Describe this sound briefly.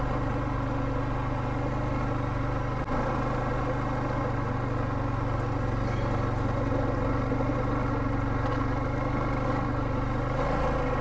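Polaris Sportsman 570 ATV's single-cylinder engine running steadily as it is ridden along a trail.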